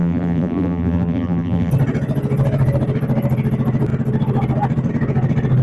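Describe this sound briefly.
Small fishing boat's engine running steadily under way, a fast even pulsing at constant speed.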